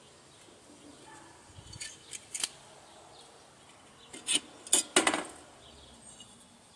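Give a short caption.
Small stainless-steel camping-stove parts and hardware being handled on a table.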